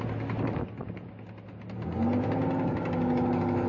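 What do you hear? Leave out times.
Tracked armoured vehicle's engine running as the vehicle drives past.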